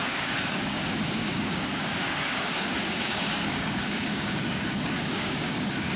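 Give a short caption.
Steady roar of a jet aircraft in flight, an even rushing noise with a low drone underneath.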